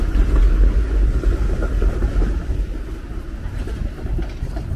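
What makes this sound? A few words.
traffic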